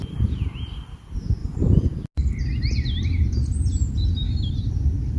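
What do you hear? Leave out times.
Outdoor ambience: a steady low rumble of wind on the microphone.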